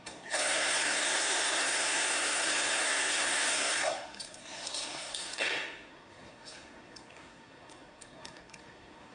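Cordless drill-driver running at a steady speed for about three and a half seconds, driving the screws that fasten a wall socket into its flush-mounted box, then stopping. Small clicks and one sharp knock follow as the socket is handled.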